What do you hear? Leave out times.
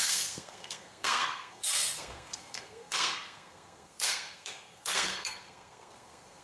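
Hammer blows on a valve spring compressor over the valves of a Willys 134 F-head engine block, knocking loose tight, varnish-gummed valve spring keepers. There are about seven sharp metallic strikes at uneven intervals, each with a short ring.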